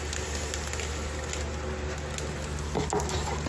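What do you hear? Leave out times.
Liquid nitrogen being poured from a foam container back into a dewar, hissing and crackling as it boils off, over a steady low hum.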